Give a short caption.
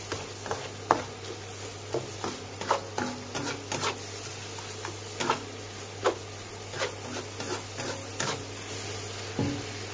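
Spatula scraping and knocking against a stainless steel wok while stir-frying cabbage, in irregular strokes, over a steady low hum.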